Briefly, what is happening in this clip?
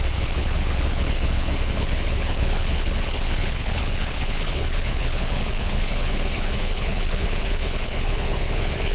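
Ashok Leyland bus engine and road noise heard from inside the cabin while driving: a loud, steady low drone with a faint whine that slowly shifts in pitch.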